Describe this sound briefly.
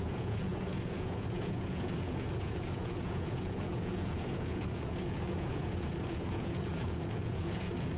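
Class 03 diesel shunter's Gardner eight-cylinder diesel engine running steadily as the locomotive travels along the line, an even low drone with no change in pitch.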